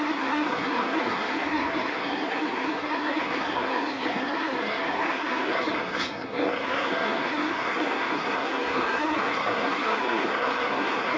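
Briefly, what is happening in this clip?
Heavy-duty professional countertop blender running on a strawberry purée, its motor whine steady.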